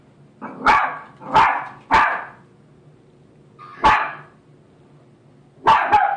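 Small dog barking sharply at a Zhu Zhu Pet toy hamster: three barks about a second apart, one more a couple of seconds later, then a quick double bark near the end.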